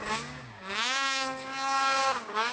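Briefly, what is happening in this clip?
A sled's engine revving hard in deep powder.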